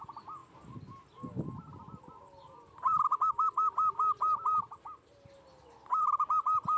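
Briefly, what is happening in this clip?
Zebra dove (perkutut) cooing.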